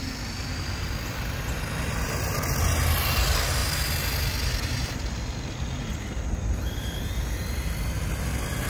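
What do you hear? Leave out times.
Battery-powered 1/8-scale RC go-kart with a brushed electric motor running on AA batteries, its motor and gears whining in pitch glides that rise and fall as it speeds up and slows. It comes and goes in several louder passes.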